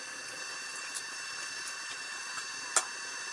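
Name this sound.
torch, drill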